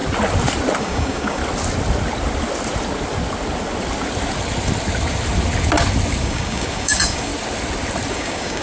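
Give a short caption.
Shallow stream water running over rocks, a steady rushing hiss.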